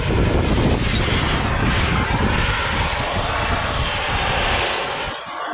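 Oxy-fuel heating torch flame burning with a steady roaring hiss as it is played around a wheel bearing, warming it evenly so the bearing swells and drops off the spindle. The roar eases for a moment near the end.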